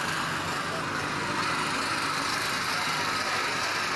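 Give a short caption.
An engine running steadily.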